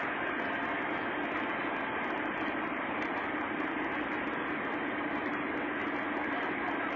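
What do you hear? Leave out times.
Heavy machinery's diesel engines running steadily, a continuous mechanical drone with a few faint held tones and no change in level.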